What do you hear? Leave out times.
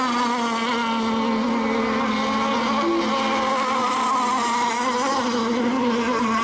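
Radio-controlled race boats running flat out across the water: a steady, high motor tone that holds its pitch, with a higher tone wavering slightly, over the hiss of spray.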